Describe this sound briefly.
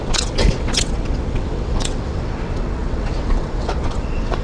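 Close-miked chewing of egg chow mein noodles.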